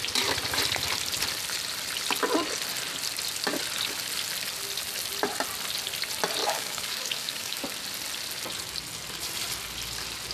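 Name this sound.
frying food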